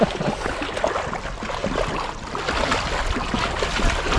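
Shallow river water running over rocks, with irregular splashing from a small hooked fish thrashing at the surface close by.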